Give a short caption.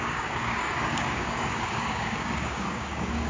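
A passing car.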